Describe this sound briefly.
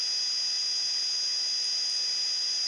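Steady background hiss with a constant high-pitched electrical whine and faint hum, unchanging throughout: the recording setup's noise floor, with no other sound.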